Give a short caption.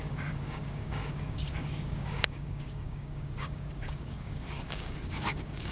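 Golden retriever panting and whimpering in quick, short breaths, excited by its toy.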